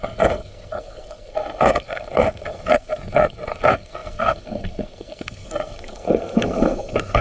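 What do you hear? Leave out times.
Muffled underwater sound.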